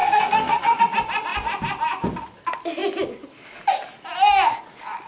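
Young child laughing hard in a long run of rapid, evenly pitched giggles, breaking off about one and a half seconds in. A short high squeal follows, and the giggling starts up again near the end.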